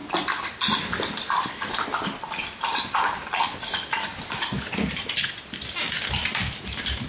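A dog lapping water: faint, irregular wet clicks and smacks.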